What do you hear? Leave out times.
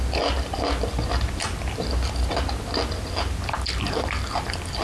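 Close-miked eating: wet chewing with many irregular, sharp crisp crunches of raw vegetables such as lettuce leaves.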